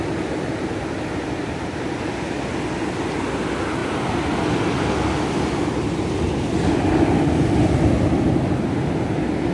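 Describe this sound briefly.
Surf breaking and washing up a sandy beach.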